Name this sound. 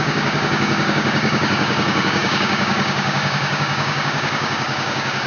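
motorcycle engine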